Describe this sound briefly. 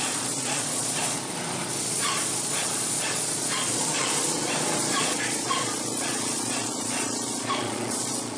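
Titan 440 Multi Finish air-assisted airless paint sprayer spraying latex primer: a loud, steady spray hiss that breaks off briefly again and again between passes, over a steady hum.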